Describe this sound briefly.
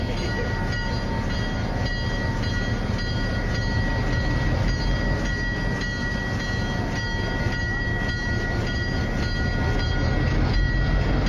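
Diesel-electric locomotive running close by.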